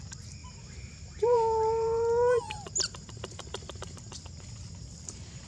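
A long-tailed macaque giving one steady, even-pitched call lasting about a second, ending in a short high upward squeak, followed by a quick run of faint clicks.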